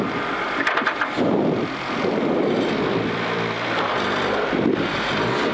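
Ford Fiesta Rally4's turbocharged three-cylinder engine running while the car waits at the stage start, heard from inside the cockpit. A few sharp clicks come about a second in.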